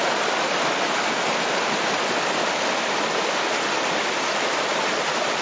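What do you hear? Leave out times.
A shallow, rocky mountain river rushing over and around boulders: a steady rush of water.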